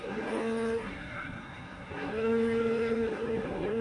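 1977 Polaris TX340 snowmobile's two-stroke engine running hard under throttle. About a second in it is let off and drops away, then from about two seconds in it revs up again and holds a steady high note.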